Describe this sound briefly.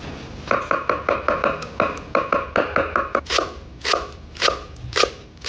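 Kitchen knife chopping on a wooden cutting board, mincing garlic and shallots.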